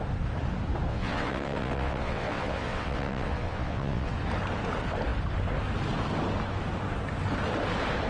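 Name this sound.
ocean surf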